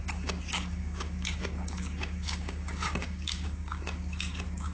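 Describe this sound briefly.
A person chewing and biting close to the microphone while eating a chicken leg by hand.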